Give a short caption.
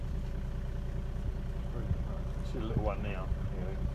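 Vehicle engine idling steadily.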